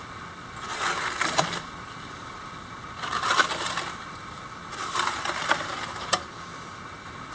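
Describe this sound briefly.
Notched steel trowel scraping tile mortar across a flat surface, combing it into ridges.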